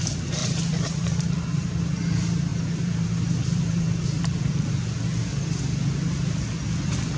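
Steady low rumble, with a few faint clicks.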